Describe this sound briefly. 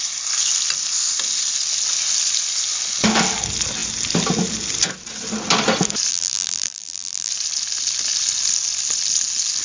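Flour-dredged pike fillets frying in oil in a stainless steel pan: a steady sizzle.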